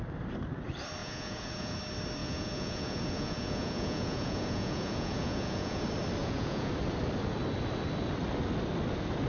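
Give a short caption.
Electric ducted fan of a Freewing 80mm Avanti S jet, heard close up from the onboard camera behind the fan hatch, over rushing wind noise.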